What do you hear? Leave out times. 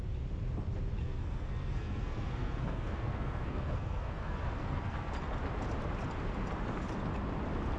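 Wind rumbling heavily on a GoPro 10's microphone on a moving bicycle, mixed with passing vehicle noise.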